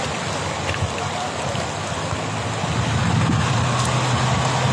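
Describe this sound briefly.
Muddy rainwater runoff rushing along a shallow channel, a steady noisy wash with some wind on the microphone.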